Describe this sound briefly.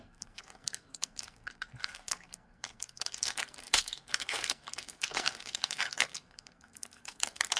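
Hockey trading-card packs and cards handled.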